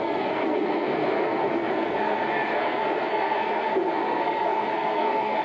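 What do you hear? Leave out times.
Sawmill machinery at the double-arbor bull edger running steadily: a continuous loud mechanical din with a steady hum through it.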